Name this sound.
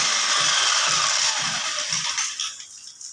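power tool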